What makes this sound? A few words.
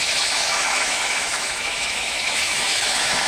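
deep frying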